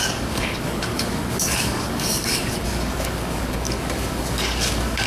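Metal utensils clinking and scraping against stainless-steel hotpot pots and plates. A low steady hum comes in about two and a half seconds in.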